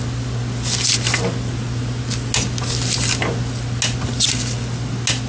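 Click-type torque wrench tightening a diesel fuel injector hold-down bolt: several short, sharp metallic clicks with soft handling noises between them, the click marking that the bolt has reached the wrench's set torque of 110 inch-pounds.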